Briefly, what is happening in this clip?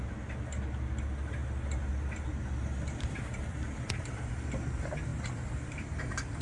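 Howard Miller 612-533 regulator wall clock's pendulum movement ticking steadily.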